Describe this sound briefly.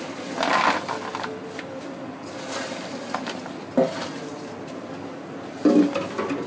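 Crisp fried potato fries handled and laid out by hand from a steel plate onto a plastic tray: scattered light clinks and rustles.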